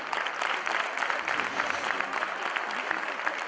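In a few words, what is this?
applause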